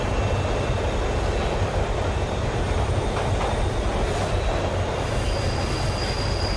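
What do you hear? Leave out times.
Subway train running through a tunnel: a steady loud rumble and hiss of wheels on rail.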